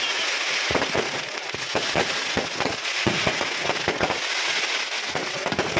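Aerial fireworks going off: a dense, irregular string of sharp bangs and pops over a continuous crackle.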